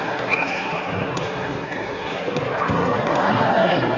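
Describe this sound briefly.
Badminton rally: repeated sharp racket strikes on the shuttlecock, irregularly spaced, over a steady babble of many voices echoing in a large sports hall.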